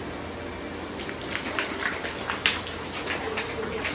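Homax wall-texture aerosol can being shaken, its mixing ball rattling inside in faint, quick, irregular clicks that start about one and a half seconds in.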